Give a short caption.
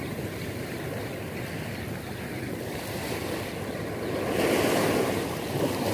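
Shallow surf washing in and out over a sandy beach, foaming around the angler's legs.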